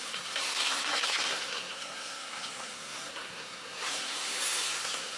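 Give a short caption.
Hydraulic excavator's diesel engine running steadily, with several bursts of hissing, rushing noise as the machine works.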